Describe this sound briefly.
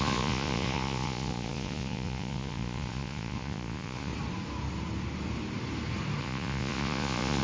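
Go-kart engines running as several karts lap the track, a steady small-engine drone whose pitch rises and falls as karts accelerate past and pull away.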